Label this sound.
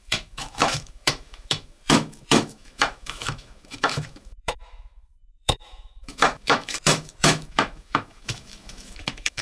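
knife chopping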